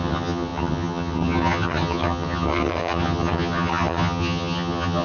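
Filtered water spurting from a squeezed OKO filter bottle into a container below it, in uneven squirts and trickles, most of them in the middle of the stretch.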